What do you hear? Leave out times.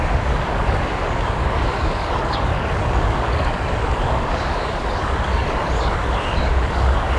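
Steady wind noise buffeting the microphone, a rushing haze with an uneven low rumble.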